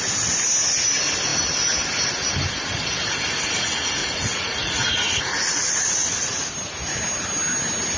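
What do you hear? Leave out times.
Angle grinder rigged as a post-mounted garden circular saw, running with a steady high whine. Several louder surges come as branches are fed into the spinning disc and cut.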